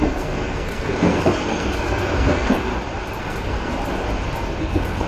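Moving passenger train heard from the gangway between carriages: a loud, steady rumble and rattle of wheels on track, with a few louder knocks between about one and three seconds in.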